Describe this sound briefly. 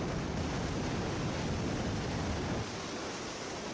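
Surf breaking and washing against the rocks of a jetty, a steady rush of water.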